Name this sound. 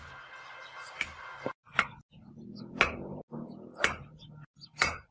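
clicking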